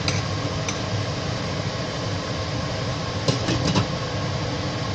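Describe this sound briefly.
A spoon and a glass lid clinking against a steel cooking pan as simmering curry is stirred.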